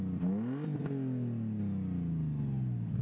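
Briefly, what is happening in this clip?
Toyota 4Runner's 4.0-litre V6 revved hard through its exhaust, again and again. Quick revs rising and falling come first with the stock exhaust.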